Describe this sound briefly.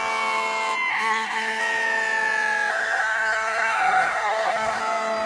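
Emergency siren wailing, its pitch falling slowly in one long glide, with steady tones held beneath it.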